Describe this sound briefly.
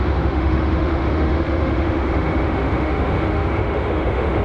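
Diesel locomotive engines running as a train hauled by the prototype HST power car 41001 and class 37 locomotive 37 075 moves slowly through the station.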